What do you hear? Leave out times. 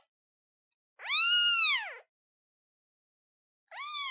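Domestic kitten meowing over and over.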